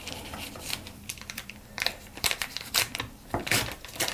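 Paper wrapper of a block of sheep's cheese (feta-style Schafskäse) crinkling as it is unfolded by hand: a string of irregular crackles.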